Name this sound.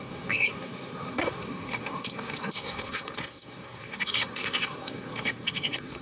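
baby monkey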